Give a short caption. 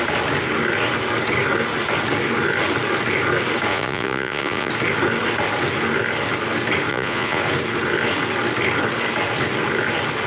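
Hand-cranked cast-iron circular sock knitting machine being turned steadily, the needles clattering through the cams as it knits row after row of plain tube.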